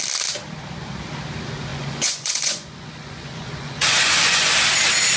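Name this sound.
grinder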